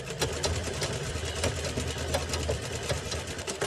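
Sewing machine running, with rapid, even clicking over a low motor hum; it stops at the end.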